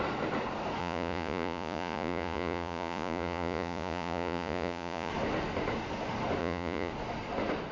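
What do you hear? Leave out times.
Kintetsu 21000 series Urban Liner Plus limited express passing through the station at speed without stopping, its wheels clattering rapidly over the rail joints.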